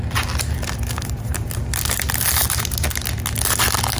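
Foil wrapper of a basketball trading-card pack crinkling and tearing as it is ripped open by hand. The crackling gets louder about two seconds in.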